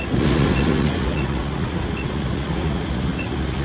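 Steady low rumbling background noise of an industrial room, with a few faint, short, high beeps from the scale terminal's keypad as its arrow key is pressed.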